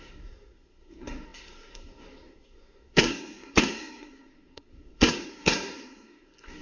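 Gas blowback airsoft rifle firing four sharp shots in two quick pairs, the pairs about two seconds apart. Each shot echoes briefly off the walls of a small bare room, and a few soft knocks come before the first shot.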